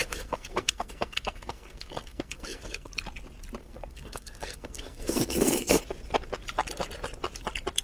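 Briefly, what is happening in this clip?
Close-miked eating: a person biting and chewing sauce-coated enoki mushroom bundles, a steady run of small clicky mouth sounds with four louder bites spread through.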